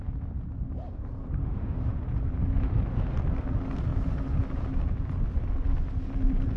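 Wind rushing over the camera microphone of a skydiver flying under an open parachute canopy, with a steady low hum underneath. The rush grows louder about one and a half seconds in and flares sharply just before the end.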